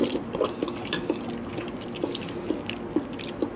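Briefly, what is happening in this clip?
A person eating custard pudding, with close mouth sounds.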